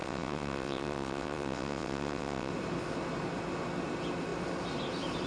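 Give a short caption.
Steady mechanical hum with a constant low tone that holds unchanged throughout.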